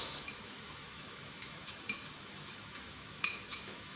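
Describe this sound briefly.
Metal fork and spoon clinking and scraping against a bowl of chicken noodles, a handful of sharp clinks spread through. Two slurps of noodles come through it.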